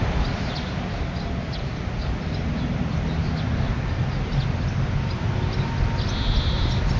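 Wind rumbling on the microphone, with faint bird chirps throughout and a short, higher call shortly before the end. A dull knock just before the end.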